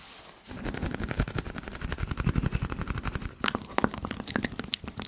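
Close-miked ASMR hand and mouth sounds. A fast run of soft pulses from the hands lasts about three seconds, then sharp mouth clicks and pops come scattered near the end.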